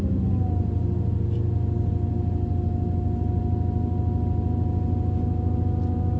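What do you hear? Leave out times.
Running noise of a regional express train heard from inside the passenger coach.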